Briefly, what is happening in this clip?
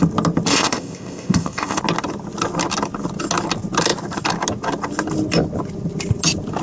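Irregular metal clinks and knocks of a suspension control arm and hand tools being worked in a bench vise, pressing a partly slipped-out bushing back into the arm.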